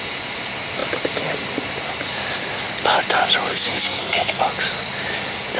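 Steady high-pitched trill of crickets. A few short, soft rustling sounds come about halfway through and again near the end.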